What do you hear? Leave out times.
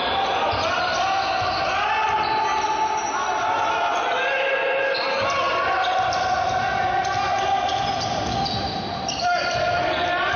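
Basketball bouncing on a hardwood court during a game, with players' and spectators' voices ringing through a large gym.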